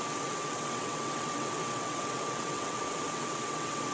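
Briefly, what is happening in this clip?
Electric forge blower running steadily, forcing air into the forge fire: a loud, even rushing with a constant high whine.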